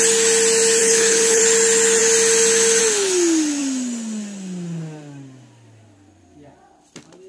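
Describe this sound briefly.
Numatic Henry cylinder vacuum cleaner running, its motor tone wavering slightly as the hose nozzle is worked over carpet, with frequent clicks and bursts of rushing air.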